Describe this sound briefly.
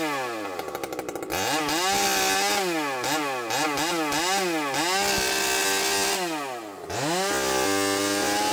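Holzfforma G395xp 95cc two-stroke chainsaw, piped, running flat out through a big log with a 36-inch bar and .404 chain.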